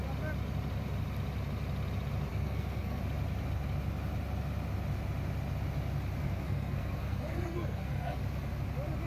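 Diesel engine driving a sand dredger's pump, running at a steady low drone, with sand-and-water slurry gushing from a hose.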